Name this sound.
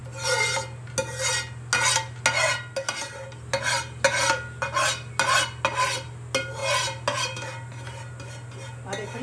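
spoon scraping pan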